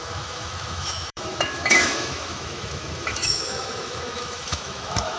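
Steel differential parts clinking and knocking together as the flange is seated on the shaft of a truck's inter-axle differential: a few sharp metallic strikes with brief ringing, the loudest about one and a half seconds in.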